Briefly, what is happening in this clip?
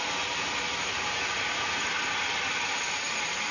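Band sawmill running.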